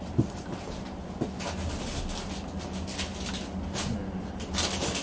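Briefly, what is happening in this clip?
Rustling and brushing of kimono fabric as lining samples are handled and laid against a kimono.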